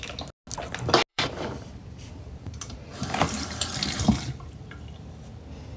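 Water running briefly from a tap, starting about two and a half seconds in and lasting just over a second, after a few short handling clicks.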